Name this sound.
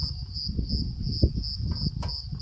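insect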